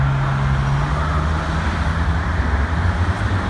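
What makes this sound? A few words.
road traffic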